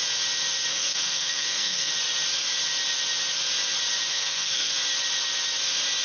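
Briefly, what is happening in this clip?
Angle grinder with an abrasive disc running steadily, grinding rust off a rusty pipe wrench, with a steady motor whine over the rasp of the disc on the metal.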